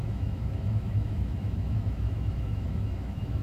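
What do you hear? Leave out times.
Steady low background rumble with no distinct event.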